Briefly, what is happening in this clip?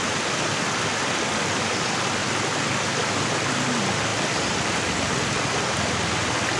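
River water flowing steadily: a continuous, even rush of water.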